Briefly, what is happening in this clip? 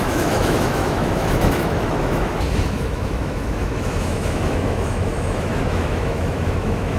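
New York City subway train running, heard from inside the car: a loud, steady rumble with a few brief high wheel squeals.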